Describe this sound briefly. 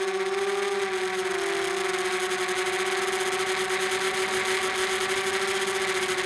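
Sunnysky 2300KV brushless motors driving 5x4 propellers on a QAV250 quadcopter in flight, heard close from its onboard camera. The whine is steady and loud, and its pitch wavers slightly with throttle.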